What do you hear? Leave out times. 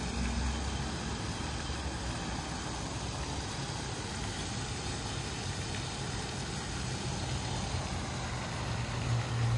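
Steady splashing of a large fountain's many jets falling into its basin, mixed with the low running of street traffic.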